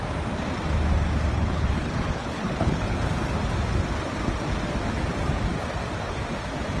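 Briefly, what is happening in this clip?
Steady traffic noise from a queue of slow-moving cars, taxis and vans on a busy city road, with a low rumble underneath.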